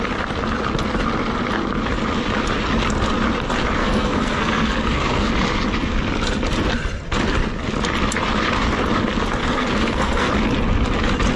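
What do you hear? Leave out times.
Wind rumbling on an action camera's microphone over the rolling noise of mountain bike tyres on loose, rocky dirt singletrack, with a few sharp knocks as the bike hits rocks.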